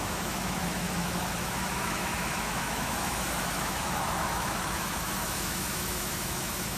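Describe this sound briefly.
D&S IQ 2.0 touchless in-bay car wash running: a steady rushing noise over a low hum.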